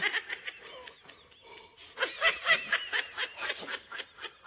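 High-pitched laughter: a quick run of giggling pulses that grows louder about two seconds in.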